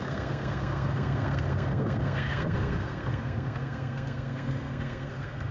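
Diesel engine of farm machinery idling steadily, with a brief higher sound about two seconds in.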